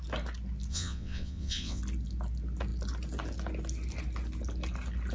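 A person chewing and biting into a chicken wing close to the microphone: faint, irregular little clicks of chewing over a low steady hum.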